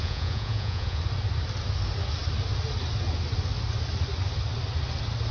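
Wind buffeting the microphone: a steady low rumble with an even hiss over it.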